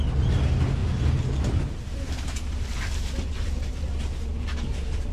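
Kyiv funicular car running on its track: a steady low rumble with rattles and clicks, heavier for the first two seconds.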